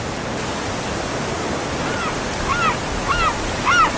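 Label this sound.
ocean surf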